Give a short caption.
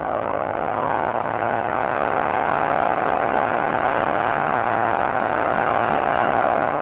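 Large stadium crowd cheering during a football play.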